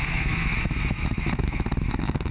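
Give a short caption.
Off-road vehicle driving fast over a dry dirt track: a loud, steady rumble of running gear and tyres on dirt, with constant crackle and buffeting.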